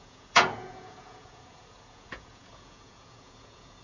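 A single sharp knock with a brief ringing tail, then a much fainter click about two seconds later: handling noise inside a small wooden hunting shanty.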